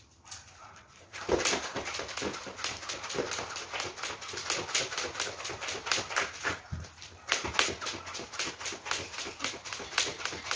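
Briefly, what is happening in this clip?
Jump rope slapping a wooden floor on each turn while the jumper's feet land, in a fast, steady rhythm.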